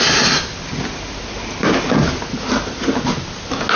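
Plastic screw cap being fitted and tightened on a plastic malt-extract canister: a brief hiss at first, then a few faint clicks and scrapes, with a sharper click near the end.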